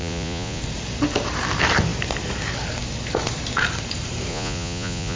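A chef's knife slicing through summer squash and tapping a plastic cutting board: about half a dozen light, irregular knocks. Under them is a faint steady sizzle of shallot cooking in oil.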